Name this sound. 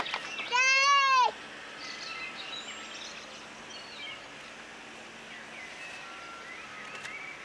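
child crying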